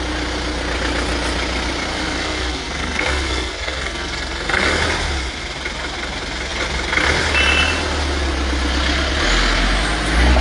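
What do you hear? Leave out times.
Force Motors ambulance van's diesel engine running at idle with a steady low rumble.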